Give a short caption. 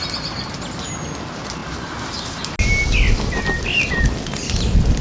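Dry-stick wood fire crackling with frequent sharp pops, while birds chirp and trill in the background.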